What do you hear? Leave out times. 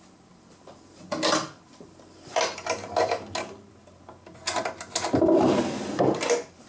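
Wooden desk drawers being slid open and pushed shut one after another: wood rubbing along the runners, with sharp knocks as they stop, in about six separate bouts.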